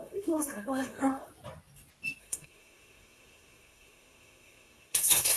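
An indistinct voice comes over the video-call audio for about two seconds, followed by a few clicks. The line then drops to dead silence, and a loud burst of noise breaks in near the end.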